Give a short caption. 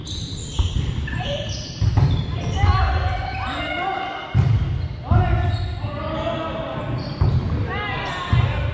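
Indoor volleyball play in a large, echoing gym: repeated sharp smacks of the ball being hit and bouncing on the wooden floor, among players' calls and chatter.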